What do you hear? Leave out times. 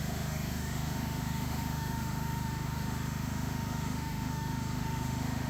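Garden tractor engine running steadily under load as the tractor drives through a mud hole.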